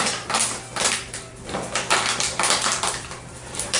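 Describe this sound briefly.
Empty plastic water bottles clattering and crinkling as Sealyham Terrier puppies knock and drag them about a cardboard tray: a rapid, irregular run of light plastic clicks and knocks.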